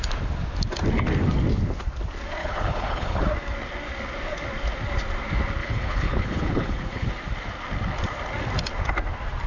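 Riding an electric mountain bike on a sandy dirt road: wind buffeting a chest-mounted action camera over the rumble of the tyres, with a steady high whine from the e-bike drive motor and a few sharp clicks and rattles from the bike near the start and near the end.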